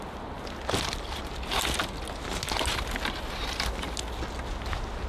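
Dry dead wood cracking and rattling as a thin sapling and branches are shaken and pulled by hand: a run of short sharp snaps starting about a second in, with a louder crack at the very end, over a steady low rumble of wind on the microphone.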